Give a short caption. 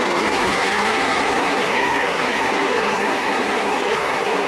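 ICE high-speed electric train passing close at speed.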